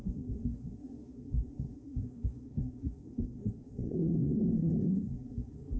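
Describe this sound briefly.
A woman's heartbeat heard through a stethoscope on the chest: a steady, regular run of soft low thumps over a faint steady hum.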